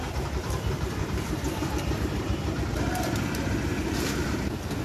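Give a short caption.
A steady low outdoor rumble with scattered light rustles and snaps of leaves and stems as greens are handled.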